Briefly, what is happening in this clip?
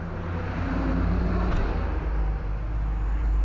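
A motor vehicle passing on the road.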